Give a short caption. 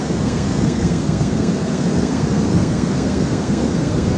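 Water pouring over a low river dam, a loud, steady rushing with no breaks.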